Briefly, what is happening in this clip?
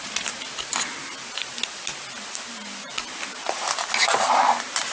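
Small ticks and scrapes of a thin screwdriver turning the screws of a plastic screw terminal block to clamp wires onto an LED's legs.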